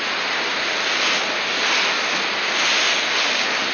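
Steady rushing noise of a motorboat under way at speed: churning wake water and wind, with a faint low engine hum beneath.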